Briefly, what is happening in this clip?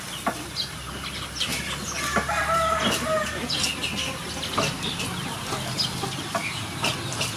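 Chickens calling.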